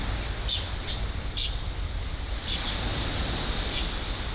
白馬文武尊王廟, Nangan Township - In front of the small temple
Birdsong, Sound of the waves
連江縣, 福建省 (Fujian), Mainland - Taiwan Border, 14 October 2014, 11:45